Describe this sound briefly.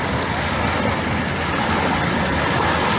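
Small waves breaking and washing on a pebble beach: a steady wash of surf.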